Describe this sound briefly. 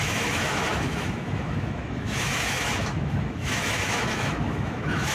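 Low rumble of a slow-moving train heard from on board.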